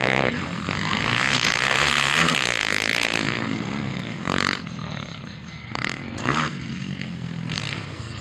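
Motocross dirt bike engines revving hard as bikes pass on the track, the engine note rising and falling with throttle and gear changes. It is loud at first, drops to a quieter spell in the middle with a few short revs, and is loud again near the end.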